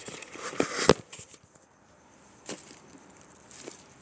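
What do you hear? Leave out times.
Close handling noise.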